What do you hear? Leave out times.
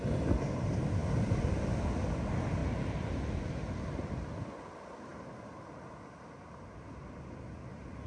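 Big ocean surf breaking on the beach.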